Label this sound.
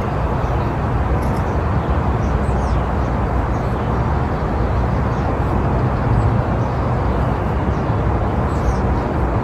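bird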